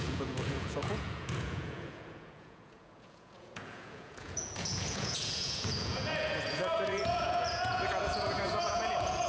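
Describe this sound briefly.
A basketball bouncing on a wooden indoor court, with voices and short high squeaks echoing around a large sports hall.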